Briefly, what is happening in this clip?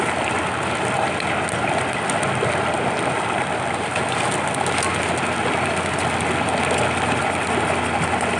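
Small wood fire crackling with scattered sharp pops under a stone used as a griddle, over a steady hiss of egg and vegetables frying on the hot stone.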